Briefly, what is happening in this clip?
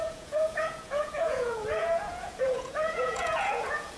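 Pack of beagles baying and yelping on a rabbit's trail.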